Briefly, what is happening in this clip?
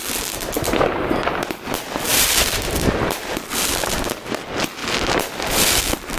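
Consumer fireworks cake firing shot after shot: sharp bangs in quick succession, with hissing, crackling bursts as the glittering stars open.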